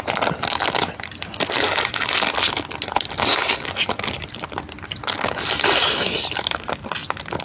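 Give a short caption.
Candy wrapper crinkling and crackling as it is handled close to the microphone, in irregular spells with short quiet gaps between.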